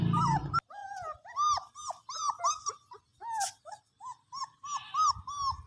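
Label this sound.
puppy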